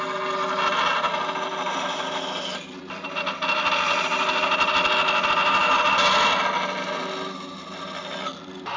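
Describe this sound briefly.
Band saw running and cutting through a block of wood, the cutting noise rising and falling with two short dips.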